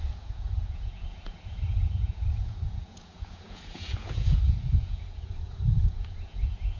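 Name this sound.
wind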